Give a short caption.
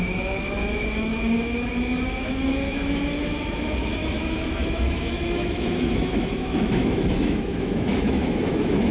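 Moscow metro train pulling away, heard from inside the car.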